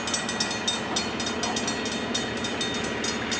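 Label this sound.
train horn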